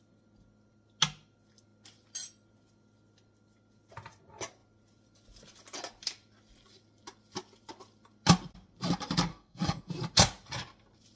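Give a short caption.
Metal spoon clinking and scraping against the stainless-steel inner pot of an electric pressure cooker as meat and greens are moved around, in scattered knocks.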